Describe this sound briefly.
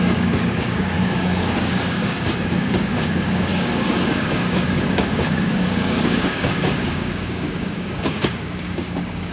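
CrossCountry Voyager diesel multiple unit pulling out of the station.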